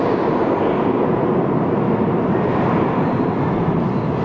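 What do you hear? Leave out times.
Moscow Metro train running through the station.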